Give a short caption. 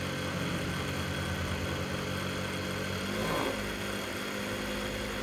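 Juki DDL-8100E industrial lockstitch sewing machine running steadily on its servo motor while winding a bobbin: a steady mechanical whir.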